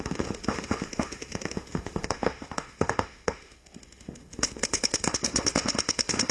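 Paintball markers firing: scattered pops at first, a short lull about three and a half seconds in, then a rapid, even stream of shots at roughly ten a second.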